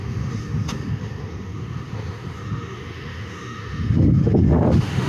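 Low, steady outdoor rumble of street noise, swelling into a louder rush about four seconds in.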